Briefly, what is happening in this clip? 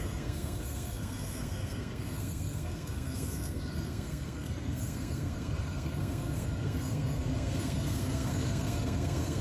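Union Pacific double-stack container freight train rolling past, with a steady rumble and clatter of wheels on rail.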